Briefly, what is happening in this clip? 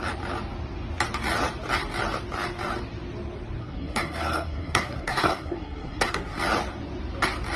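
A cat shifting about inside a plastic bowl on a wooden floor: irregular scratchy rubbing and scraping sounds over a steady low room hum.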